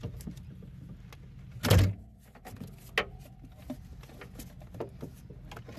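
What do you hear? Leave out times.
Plastic wiring-harness connectors being unplugged from a car's OnStar module and the harness handled: scattered small clicks and rustles.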